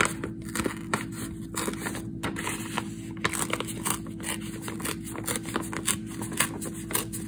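A sheet of pink ink-dyed paper being torn slowly by hand, a run of small irregular rips and crackles.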